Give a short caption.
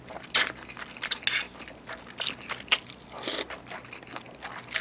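A person eating chewy jjolmyeon noodles close to the microphone.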